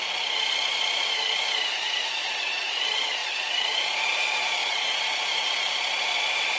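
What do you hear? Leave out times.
Corded electric drill driving a 1-3/4-inch Lenox hole saw, cutting to enlarge the coupler hole in the CNC router's aluminium frame plate. The motor whine is steady, wavering in pitch as the load on the saw changes, with a couple of brief dips as the cut bogs and recovers.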